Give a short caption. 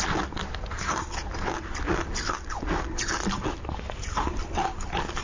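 Shaved ice crunched and chewed close to a lapel microphone: a quick, irregular run of sharp crunches. A spoon scoops ice in a plastic tray between bites.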